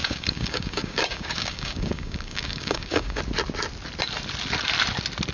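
Knife slicing kernels off an ear of corn, the kernels dropping into a frying pan, with scattered sharp clicks.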